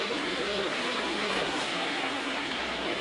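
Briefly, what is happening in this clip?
Water running steadily from a pipe and hose and splashing into the water of a koi pond vortex separator.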